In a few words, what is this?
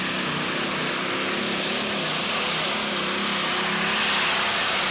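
pulling tractor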